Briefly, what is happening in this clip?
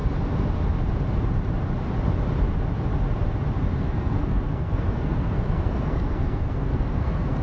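Steady low rumble of road and engine noise inside a car's cabin, cruising at highway speed.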